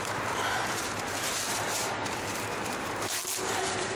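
Thin plastic produce bag being pulled from a roll and crinkled, with a sharper rustle about three seconds in, over a steady hiss of shop background noise.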